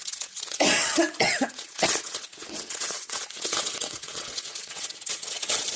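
A person coughs a few times about a second in, then the crinkle of plastic bags of diamond-painting rhinestones being handled.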